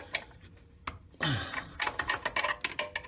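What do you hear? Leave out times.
Wrench working a brake line fitting tight on a VW Super Beetle, in uneven runs of small metallic clicks and taps.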